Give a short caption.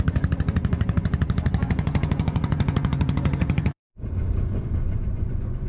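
Fishing boat's engine running steadily under way, a fast even chugging with a strong low rumble.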